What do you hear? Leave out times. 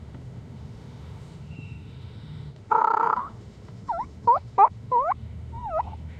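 Turkey calling.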